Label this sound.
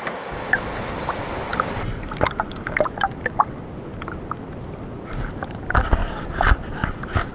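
underwater clicks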